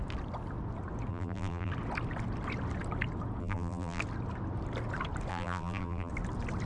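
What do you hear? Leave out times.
Water splashing and trickling around a stand-up paddleboard being paddled, with many small irregular splashes and drips over a steady low rumble.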